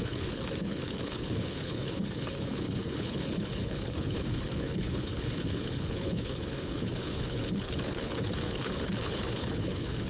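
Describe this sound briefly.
Heavy rain drumming on a moving car's roof and windscreen, heard from inside the car as a dense, steady patter over a low rumble of tyres on the flooded road.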